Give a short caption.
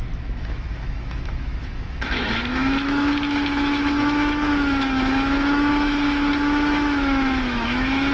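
Electric mixer-grinder blending a pineapple shake of ice, cashews and cream.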